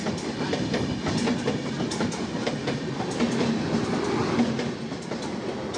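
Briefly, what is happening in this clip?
Indian Railways express trains passing each other at speed: coaches rush by close at hand with wheels clattering over the rail joints.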